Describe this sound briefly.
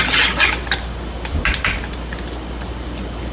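Wire whisk stirring matcha pudding liquid in a bowl, scraping and clicking against the bowl's sides.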